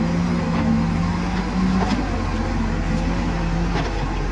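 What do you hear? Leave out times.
Escorts Digmax backhoe loader's diesel engine running steadily under load as the backhoe arm digs.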